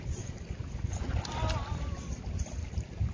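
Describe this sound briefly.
Wind buffeting the microphone in a steady, gusting low rumble, with a few faint ticks.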